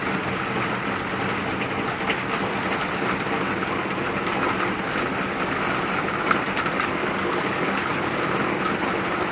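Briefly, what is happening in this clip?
Steady summer rain falling on leafy trees and bushes, an even hiss with no distinct drops standing out.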